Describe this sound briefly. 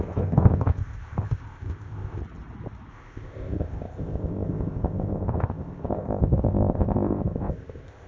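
Gusty wind buffeting the phone's microphone: a low rumble that swells and drops with each gust.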